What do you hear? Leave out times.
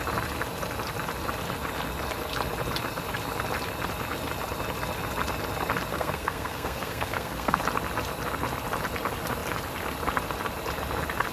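Spicy dumpling hot-pot broth boiling hard in a small aluminium saucepan on a gas stove: steady bubbling with many small pops throughout.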